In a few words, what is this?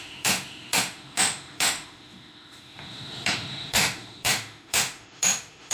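hammer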